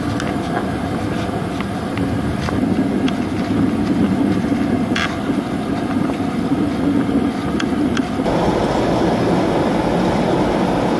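Cabin noise of a jet airliner landing, heard from a window seat over the wing: a steady rush of engines and airflow with a few sharp clicks and rattles, touching down around the middle. About three-quarters of the way in the rush turns louder and harsher as the plane decelerates on the runway with its spoilers raised.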